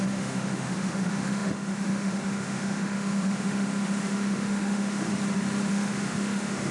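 Yamaha 225 outboard motor running steadily at towing speed, an even drone over the rush of the boat's wake.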